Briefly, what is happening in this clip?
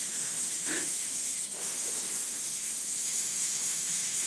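Steady high-pitched hiss.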